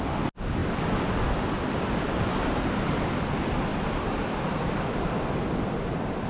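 Surf breaking and washing up a sandy beach, a steady rush, with wind buffeting the microphone. The sound drops out for an instant about half a second in.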